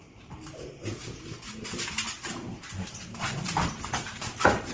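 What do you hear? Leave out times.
A French bulldog and a Boston terrier play-fighting: low dog vocal sounds mixed with scuffling and clicking on a hard floor.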